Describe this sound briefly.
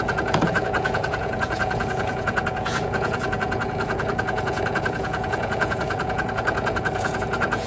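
Craftsman benchtop drill press running slowly with an engine valve spinning in its chuck, giving a steady motor hum.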